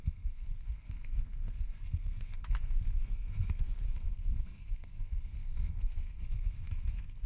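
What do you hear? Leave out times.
Wind buffeting a chest-mounted action camera's microphone while a 2017 Yeti SB5 full-suspension mountain bike rolls over a rocky dirt trail, with an uneven low rumble from the tyres and occasional clicks and rattles from the bike.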